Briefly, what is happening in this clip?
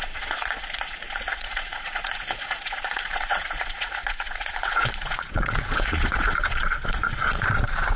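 Underwater sound picked up by a camera in a waterproof housing on a speargun: a steady crackling hiss full of fine ticks.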